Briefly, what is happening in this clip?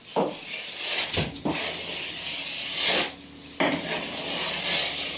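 Metal trowel scraping and clicking as mortar is spread into a wall corner seam.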